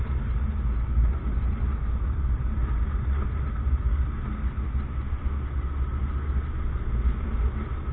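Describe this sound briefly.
Motorcycle running on a ride, heard from on the bike as a steady low rumble of engine and road noise.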